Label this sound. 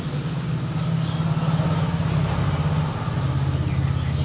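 engine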